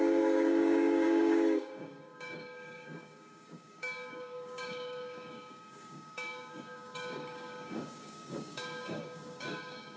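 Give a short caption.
Steam whistle of a 2-8-0 Consolidation steam locomotive blowing the grade-crossing signal: long, long, short, long, each blast sounding several notes at once. Between and after the blasts the train runs past with a quieter repeated chuffing and clatter.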